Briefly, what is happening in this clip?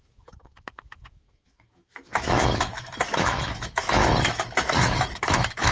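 Cap clicks, plastic handling and fuel being poured as a Stihl string trimmer's fuel tank is emptied and refilled.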